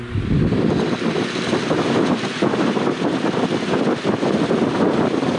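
1932 Delco 16-inch desk fan starting up on its first run since restoration: the motor's steady hum gives way, under half a second in, to a loud, steady rush of air from the spinning blades buffeting the microphone.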